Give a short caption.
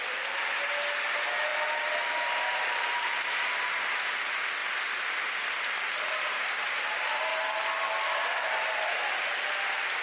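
Audience applauding: a full round of clapping that starts suddenly, holds strong.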